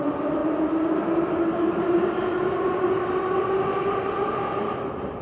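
Metro train running with its traction motors whining and slowly rising in pitch as it picks up speed, over the rumble of the cars. The sound breaks off abruptly near the end.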